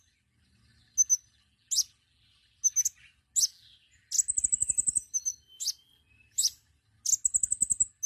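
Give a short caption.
Male Van Hasselt's sunbird (kolibri ninja, 'konin') singing in a cage.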